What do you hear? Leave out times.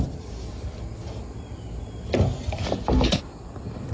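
Steel tape measure being handled against plywood: scattered short clicks and taps.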